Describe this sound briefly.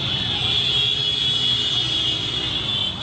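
Busy street crowd: many motorcycle and car engines running together, with horn toots and people's voices shouting over a steady rumble.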